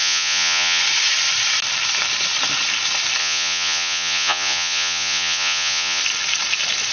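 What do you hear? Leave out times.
Fish pieces shallow-frying in hot oil in a black iron pan, a steady sizzle.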